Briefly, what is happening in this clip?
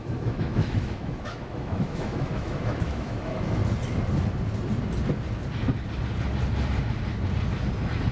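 PATCO rapid-transit train running on the track, heard from inside the car.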